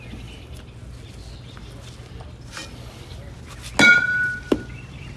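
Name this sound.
baseball bat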